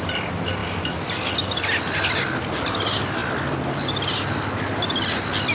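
Birds chirping: short arching calls repeated about once a second, over a low steady drone.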